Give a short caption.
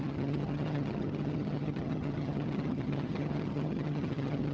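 Harley-Davidson Iron 883 Sportster's air-cooled 883 cc V-twin running through Vance & Hines aftermarket pipes, held steady at cruising speed.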